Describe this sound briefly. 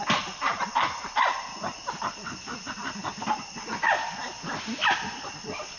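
Wild chimpanzee barks: short, sharp calls repeated irregularly, about ten of them, with a steady high whine underneath.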